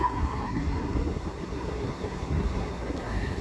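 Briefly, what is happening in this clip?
Steady low rumble of a moored ferry's open deck, with wind buffeting the microphone and a few faint, brief high squeaks over it.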